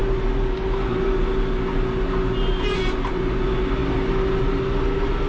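New Holland TD75 diesel tractor engine running steadily under load, heard from inside the cab, with a steady whine that the owner calls its turbo sound under load. A brief high-pitched tone sounds about two and a half seconds in as another tractor passes.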